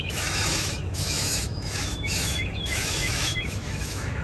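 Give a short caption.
A paintbrush rubbing and scrubbing paint onto a wooden table in short strokes, over a low steady background noise.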